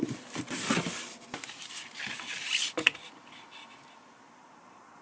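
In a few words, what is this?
packaging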